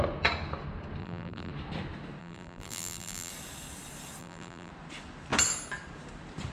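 Aerosol spray can hissing as it sprays the wheel hub, one burst of about a second and a half some two and a half seconds in. Metal knocks and clinks come before and after it.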